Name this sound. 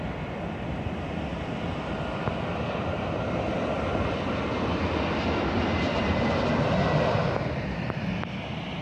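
jet airliner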